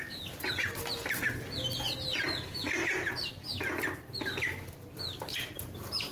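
Young chickens clucking and peeping in short, high calls that drop in pitch, coming irregularly and often several close together.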